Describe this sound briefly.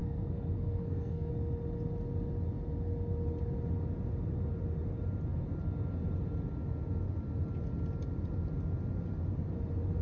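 Airbus A320 cabin noise: a loud, steady drone of engines and airflow, with a steady humming tone over a deep rumble.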